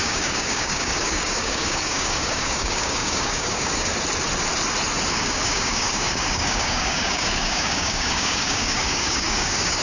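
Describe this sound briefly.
Snowmelt water rushing through a breach in an earthen dam and spilling over low ledges, a steady, even rushing noise. The dam has given way and the lake water is draining out through the cut.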